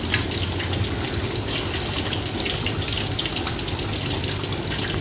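Water boiling in the base of a stovetop steamer pot: a steady bubbling hiss with small crackles, over a low steady hum.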